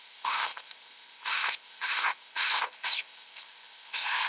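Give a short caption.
Cordless drill driving screws through iron pipe floor flanges into a wooden shelf board, in about twenty short runs, each motor whine rising as it spins up and falling as it stops.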